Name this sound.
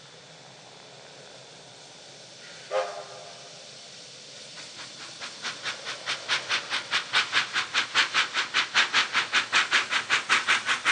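steam locomotive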